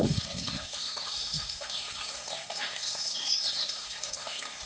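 Thin stream of water falling from a fountain spout into a metal trough, a steady splashing trickle. A low thump or two at the very start.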